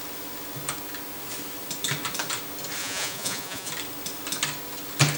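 Computer keyboard being typed on in short, irregular runs of key clicks, over a faint steady electrical hum.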